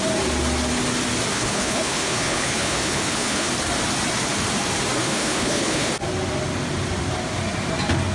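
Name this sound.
rushing noise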